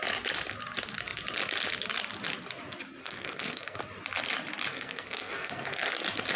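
Small clear plastic bag crinkling irregularly as it is handled and opened by hand.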